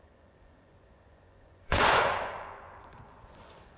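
A single suppressed .300 Win Mag rifle shot about two seconds in, an M2 armor-piercing round fired into a ceramic Level IV armor plate. The sharp report dies away over about a second.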